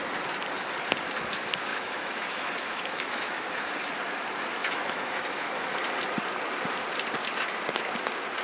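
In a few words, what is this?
rain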